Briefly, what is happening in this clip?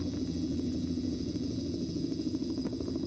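Fireworks going off overhead: scattered sharp pops.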